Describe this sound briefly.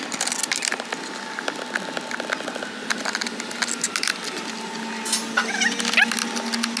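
Screwdriver working the screws out of a lithium e-bike battery pack's case: irregular small clicks and scrapes of the metal tip on the screw heads.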